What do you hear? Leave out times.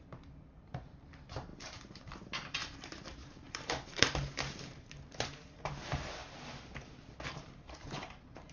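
A cardboard hobby box of hockey trading cards being opened and its foil card packs handled and torn open.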